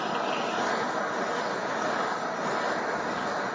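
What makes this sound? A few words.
gas torch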